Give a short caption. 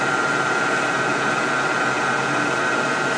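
Shoe-finishing machine's spinning brush wheel and motor running with a steady whir and a thin high whine, buffing boot grease into a black leather boot.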